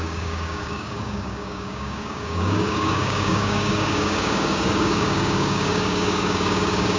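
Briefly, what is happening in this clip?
Ford F-150 Saleen S331's naturally aspirated 5.4-litre V8 being revved repeatedly over idle, heard at its side-exit exhaust.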